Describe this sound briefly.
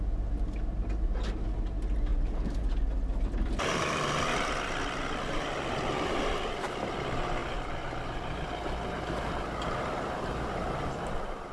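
Toyota LandCruiser 200 Series V8 engine working under load up a steep sandy track.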